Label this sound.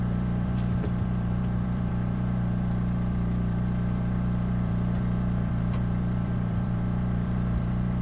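generator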